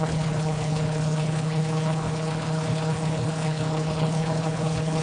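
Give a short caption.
Y6 multirotor drone's motors and propellers, heard from its onboard camera as a steady, even-pitched hum.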